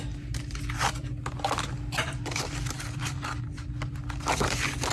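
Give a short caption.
Paper being handled at a craft table: short rustles and crinkles of sheets being moved and folded.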